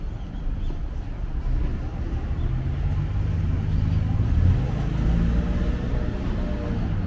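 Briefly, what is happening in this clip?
A car driving past on the street.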